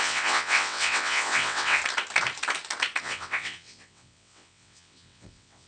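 Audience applause, a dense patter of many hands clapping that dies away about three and a half seconds in, leaving a quiet room with a few faint knocks.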